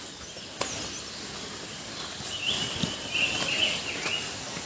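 Forest ambience with a thin, high-pitched animal call: a steady high note that breaks into louder warbling chirps from about two and a half to four seconds in. A single sharp click comes near the start.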